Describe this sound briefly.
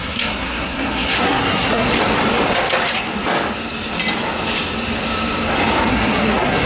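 Mechanical punch press in a sheet-metal stamping workshop, running with a steady hum and clatter.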